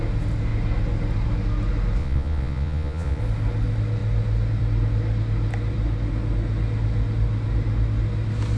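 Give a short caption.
Steady low machine hum with a few faint clicks.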